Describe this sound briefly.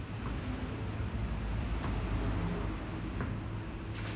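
A steady low hum and hiss.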